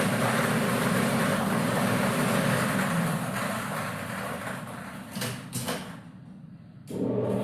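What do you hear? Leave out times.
Lottery draw machine running: its air blower roars steadily while the white balls tumble in the clear acrylic globe.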